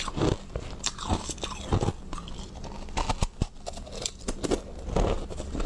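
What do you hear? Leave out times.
Close-miked biting and crunching into hard white balls, with chewing.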